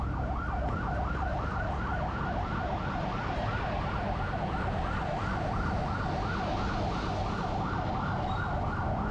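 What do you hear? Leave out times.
A vehicle siren sounds a fast, evenly repeating warble over the rumble of engines and traffic.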